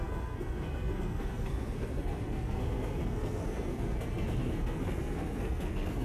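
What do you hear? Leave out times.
An R62A subway train accelerating out of an elevated station.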